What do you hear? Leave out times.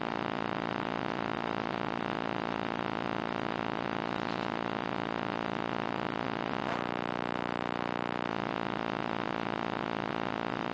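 A troop of mantled howler monkeys howling in chorus.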